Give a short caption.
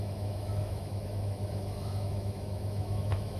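A steady low rumbling hum.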